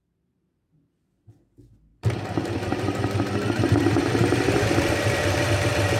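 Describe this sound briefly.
Sewing machine stitching free-hand satin-stitch embroidery.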